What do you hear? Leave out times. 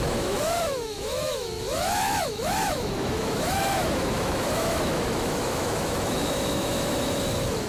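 FPV quadcopter's brushless motors and propellers whining, heard up close from the onboard camera's microphone.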